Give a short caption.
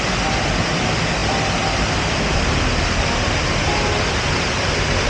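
Steady rushing of a waterfall pouring over rock ledges into a pool.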